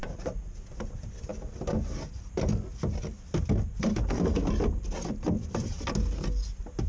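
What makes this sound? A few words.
kayak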